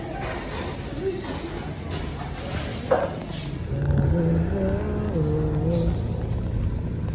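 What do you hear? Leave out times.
Indistinct voices and room noise.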